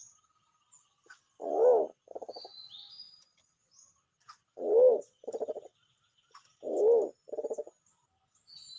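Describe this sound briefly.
Sulawesi black pigeon cooing.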